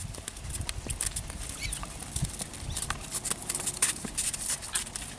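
Horses' hooves knocking on pond ice in a scattered, irregular run of sharp clicks as the horses shift and step while drinking.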